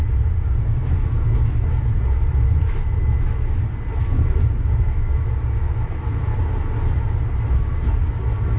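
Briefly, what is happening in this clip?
A Uijeongbu light rail train, a rubber-tyred Siemens VAL 208, running between stations.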